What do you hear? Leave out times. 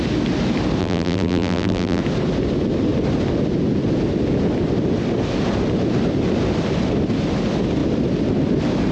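Blizzard wind buffeting the microphone of a camera mounted outside a moving car: a loud, steady low rumble of wind noise, with the car's tyres on snowy road underneath.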